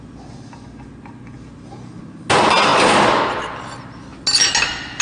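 Steel clanks from a manual tubing bender and its DOM steel tube as it is worked. One loud clang about two seconds in rings and dies away over about a second, and a quick run of lighter metallic clinks follows near the end.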